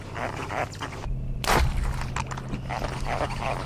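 A bowfishing bow shot: one sharp snap of the bowstring as an arrow is loosed at a carp in the shallows, about one and a half seconds in. A low steady hum runs underneath from just before the shot.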